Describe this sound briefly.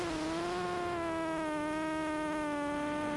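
FPV racing quadcopter's brushless motors and propellers whining, as picked up by its onboard camera.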